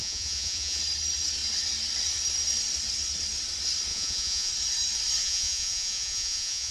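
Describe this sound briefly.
Freight train rolling past on a curve, its steel wheels squealing loudly and high-pitched against the rails over a low rumble.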